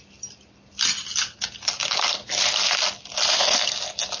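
Repeated bursts of crinkling and rustling from something being handled close to the microphone, starting about a second in.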